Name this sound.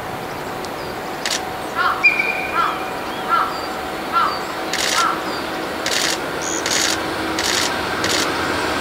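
bird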